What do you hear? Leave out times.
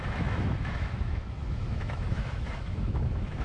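Wind rumbling on the microphone of a skier's camera while skiing downhill.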